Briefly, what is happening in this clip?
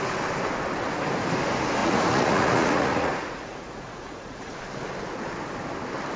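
Small ocean waves breaking and washing up a sandy beach.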